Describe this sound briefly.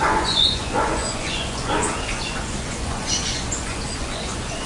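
Wild birds chirping and calling, with short high chirps scattered over a steady background hiss.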